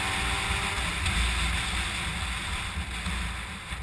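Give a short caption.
Small motorcycle running along a road, its engine under heavy wind buffeting on the microphone.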